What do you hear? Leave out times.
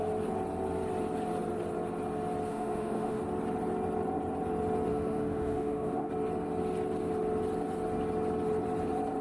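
Energreen ILF S1500 self-propelled mower running steadily under load. Its diesel engine and hydraulic drive give a steady hum with a whine as the arm-mounted flail head mulches dry reeds and brush.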